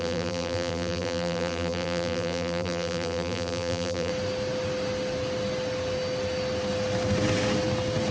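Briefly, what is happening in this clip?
Vacuum cleaner running steadily through a corrugated plastic hose: a constant rushing of air with a steady motor whine.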